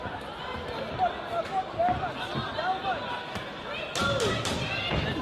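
Spectators shouting at a boxing bout, with a few long drawn-out calls, and sharp thuds of gloved punches landing, clustered near the end.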